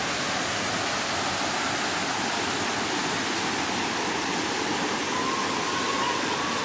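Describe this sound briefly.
Leimaram Waterfall: a steady, even rush of falling water that does not let up.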